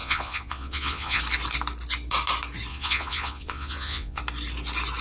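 Metal spoon stirring a thick batter paste, used to seal spring-roll wrappers, in a ceramic bowl, scraping and clicking against the bowl in quick, irregular strokes.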